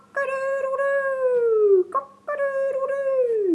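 A woman's voice imitating a rooster crowing, "cock-a-doodle-doo" twice, each crow ending in a long held note that falls in pitch.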